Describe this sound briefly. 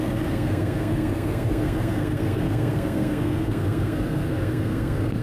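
Steady rush of air in a sailplane's cockpit in flight.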